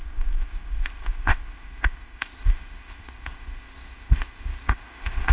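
Low rumble heard from inside a Suzuki Jimny's cabin as it drives a rutted dirt track. Sharp knocks and rattles come as it jolts over the ruts, four of them louder than the rest.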